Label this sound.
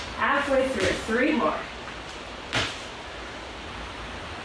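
footsteps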